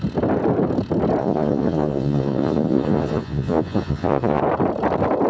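Fiat tractor's diesel engine running under load as it pulls a plough through the soil, mixed with wind buffeting the microphone.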